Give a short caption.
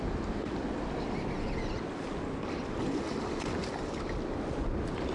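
Fast, shallow river rushing steadily over rocks, with wind on the microphone and a few short knocks close by.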